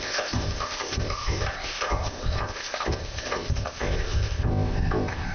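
Sliced red onion and garlic sizzling in hot oil in a stainless steel pan, stirred with a spatula that scrapes and taps against the pan again and again.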